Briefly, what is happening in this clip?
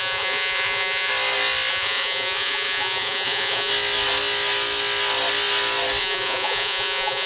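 Electric dog-grooming clippers running with a steady hum as they shave through a heavily matted coat.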